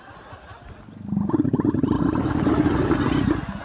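Camel bellowing at close range: one loud, rough, rattling call that starts a little after a second in and lasts about two and a half seconds.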